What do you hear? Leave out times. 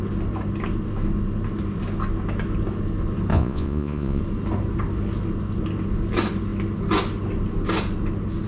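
Someone eating a meal.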